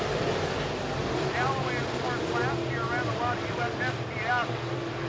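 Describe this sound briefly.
A pack of IMCA Modified dirt-track race cars racing, their V8 engines running at full throttle together, with many short rises and falls in pitch as the cars accelerate and lift through the corners and pass by.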